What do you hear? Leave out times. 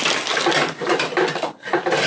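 A calico cat crunching dry kibble from a plastic bowl.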